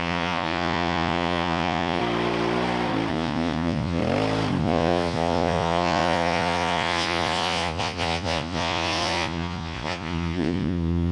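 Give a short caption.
Can-Am Renegade 1000 ATV's Rotax V-twin engine through a Two Brothers dual exhaust, ridden at full throttle and revved up and down again and again, its pitch climbing and dropping many times.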